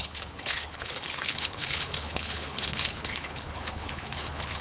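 Plastic fruit snack bag crinkling in quick irregular clicks as it is pushed into the neck of a plastic pop bottle, over a steady low hum.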